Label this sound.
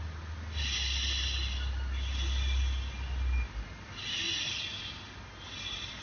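breathing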